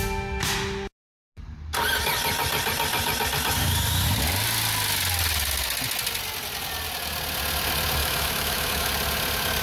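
Opel Vectra 1.6 petrol four-cylinder engine being cranked by its starter. It catches after about two seconds, revs up and falls back, then settles into a steady idle.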